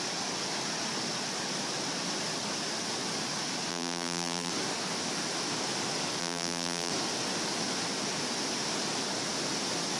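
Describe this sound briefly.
River water pouring over a low dam or weir into churning white water below: a loud, steady rushing roar that holds even throughout.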